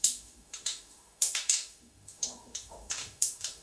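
Mustard seeds spluttering in hot sesame oil in a kadai: irregular sharp little pops, about four a second, the sign that the oil is hot enough for tempering.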